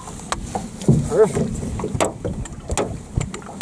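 A few sharp knocks against an aluminum boat as a walleye is handled and let go, the loudest about halfway, with a short exclaimed "Oh" about a second in.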